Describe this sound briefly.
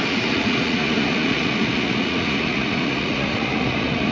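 Daejeon Metro Line 1 subway train pulling out and running off down the tunnel.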